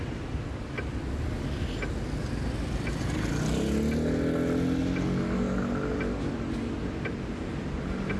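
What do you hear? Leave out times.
Street traffic at a city intersection: a steady low rumble of engines.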